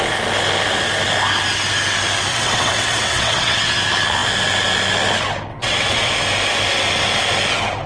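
Hand blender's motor running at speed on its chopper bowl attachment, chopping garlic cloves and butter. It cuts out for an instant about five and a half seconds in, runs on, then spins down near the end.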